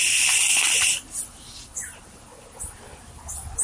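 A long draw on a vape's rebuildable dripping atomizer firing at 55 watts: a rush of air through the drip tip and sizzle from the Clapton coil for about a second at the start. A faint breathy exhale follows near the end.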